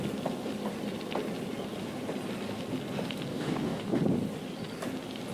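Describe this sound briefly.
Wind buffeting the microphone of a moving bicycle rider, over the steady low running of a diesel locomotive alongside, with scattered small clicks and crunches from the tyres on the gravel trail.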